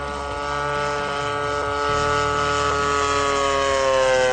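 Radio-controlled model airplane's motor and propeller running in flight. It is a steady pitched hum that grows louder about two seconds in, then slides slowly lower in pitch as the plane passes.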